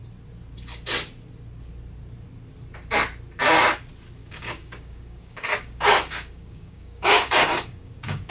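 Handling noise: about a dozen brief rustles and scrapes, several in quick clusters, over a faint steady low hum.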